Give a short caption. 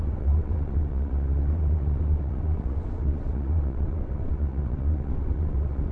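Steady road and tyre noise heard inside the cabin of a Jaguar I-Pace electric SUV moving at speed, mostly a low rumble.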